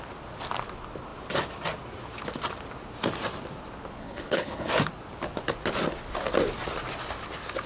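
Knife slitting packing tape along a cardboard box, then the flaps being pulled open: scattered scrapes, crackles and rustles of tape and cardboard, with a sharp crack about six and a half seconds in.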